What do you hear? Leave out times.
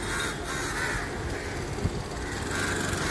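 A flock of crows cawing again and again, calls overlapping, over steady street rumble.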